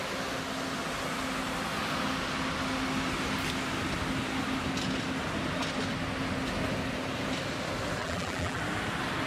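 Amtrak stainless-steel passenger cars rolling past close by: a steady rumble of steel wheels on rail with a steady low hum held throughout and a few faint clicks.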